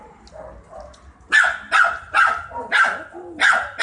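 Dog barking: a run of about five short, sharp barks, roughly two a second, starting about one and a half seconds in.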